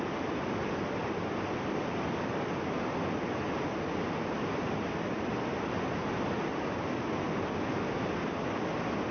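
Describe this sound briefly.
Steady, loud rushing of sea water stirred up by a moving cruise ship, mixed with wind on the open deck.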